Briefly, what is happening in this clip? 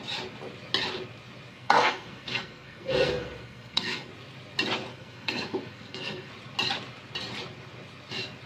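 Metal spatula scraping and clanking against an aluminium wok in irregular strokes as flat rice noodles are stir-fried, over a steady low frying sizzle.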